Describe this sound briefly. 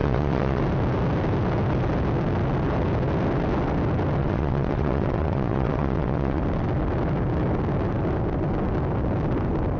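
Space Shuttle Atlantis's solid rocket boosters and three main engines during ascent: a loud, steady, deep rumbling noise.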